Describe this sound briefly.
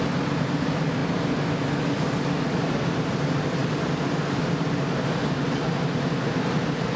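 Steady roar of a glassblowing hot shop's gas-fired furnace and glory-hole burners with their ventilation blowers, a constant low rumble with no breaks.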